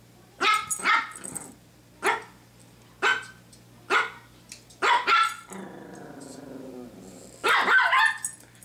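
Pomeranian barking during play: a string of short, sharp barks, a low growl lasting about a second and a half in the middle, then a quick cluster of barks near the end.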